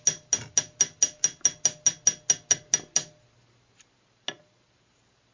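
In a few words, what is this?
hair stacker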